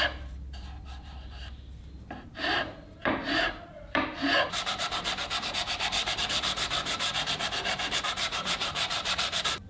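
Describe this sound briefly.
Flat metal file worked across a wooden part of an antique brace: a handful of single strokes.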